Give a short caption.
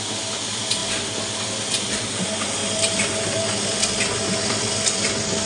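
Ryobi 3302H two-colour sheetfed offset printing press running: a steady mechanical hiss and whir with a regular run of clicks from the sheet feeding and rollers.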